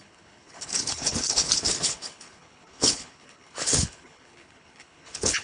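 A dog making short noisy sounds: a quick run of bursts lasting about a second, then three single sharp ones, each a second or more apart.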